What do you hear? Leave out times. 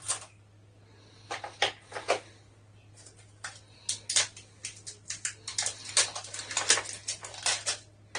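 Plastic clicks and taps from handling an HJ808 RC boat's pistol-grip transmitter, irregular and spread out.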